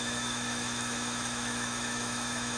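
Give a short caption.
Steady electrical hum made of several constant tones over a faint hiss, unchanging throughout.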